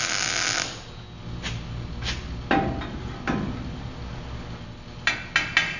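Shop work on metal: a loud burst of hissing noise lasting about a second, then scattered taps and clinks of tools on metal, two of them ringing briefly, and three quick clicks near the end.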